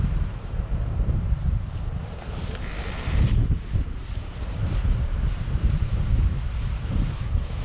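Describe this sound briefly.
Wind buffeting the harness-mounted GoPro's microphone during a paraglider flight, a steady rough rush.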